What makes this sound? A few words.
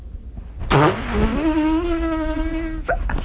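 human voice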